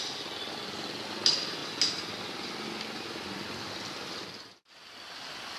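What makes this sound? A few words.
street traffic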